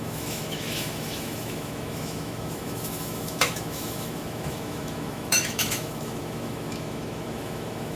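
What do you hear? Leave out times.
Metal tongs clinking against a round grill pan as battered cabbage is turned.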